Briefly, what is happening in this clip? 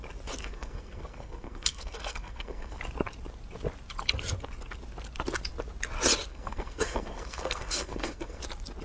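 Close-miked eating: a person biting into and chewing chili-coated seafood, with irregular crunches and crackles.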